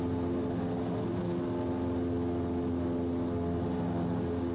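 Cessna light aircraft's piston engine and propeller running at a steady drone in flight, heard from inside the cabin.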